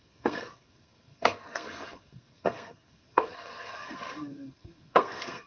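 A long-handled shovel scraping donkey manure across the stall floor in six strokes, each a sharp scrape that trails off; one is drawn out for over a second.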